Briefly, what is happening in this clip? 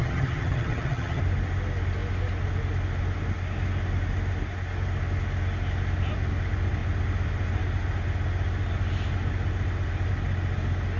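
Heavy diesel engine running steadily at idle, a low, even drone that does not change.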